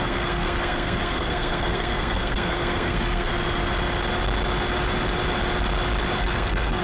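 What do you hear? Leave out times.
Onboard sound of an Easystar II RC model plane's electric motor and pusher propeller, recorded from the plane in flight. A steady whine runs over rushing airflow and low wind buffeting on the microphone.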